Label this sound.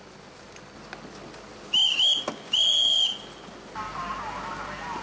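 whistle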